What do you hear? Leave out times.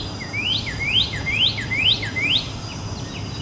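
Birds calling: several runs of quick rising chirps, four to six in a row, over a steady high-pitched tone and a low hum.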